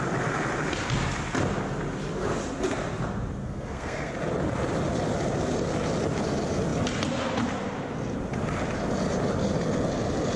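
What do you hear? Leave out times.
Skateboard wheels rolling on concrete.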